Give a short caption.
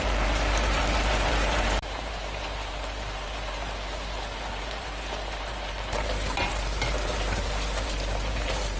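Creamy mushroom sauce sizzling and bubbling in a frying pan.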